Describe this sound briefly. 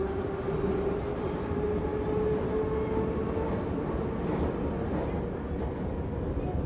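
Moscow metro train heard from inside the car as it accelerates out of a station: the traction motors' whine climbs steadily in pitch over the rumble of wheels on track.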